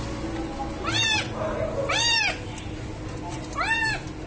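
Small kitten mewing three times, high-pitched calls that rise and fall in pitch, while it is held and washed.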